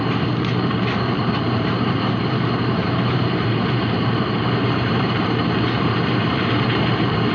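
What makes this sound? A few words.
brazing torch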